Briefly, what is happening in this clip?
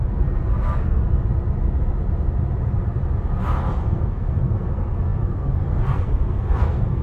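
Steady low rumble of road and engine noise inside a moving Mercedes-Benz car, with a few short clicks now and then.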